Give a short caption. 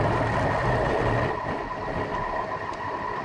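Milling machine running.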